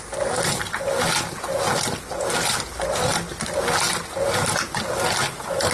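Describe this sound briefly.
Brastemp Ative 11 kg top-load washing machine in its wash agitation.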